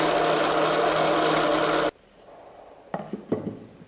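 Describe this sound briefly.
Workshop sequence.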